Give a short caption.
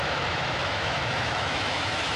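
Four jet engines of an Airbus A380 at high go-around thrust as it passes low along the runway.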